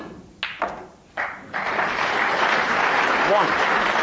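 Snooker balls clicking: the cue strikes the cue ball, then a few sharp knocks as the long red is potted. About two seconds in, the crowd breaks into steady applause for the pot.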